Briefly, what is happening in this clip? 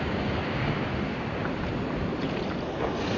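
Gulf surf washing onto the beach, with wind on the microphone.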